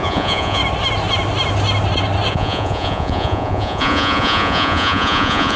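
Adult lesser black-backed gulls calling in rapid runs of short, repeated notes, getting louder about four seconds in.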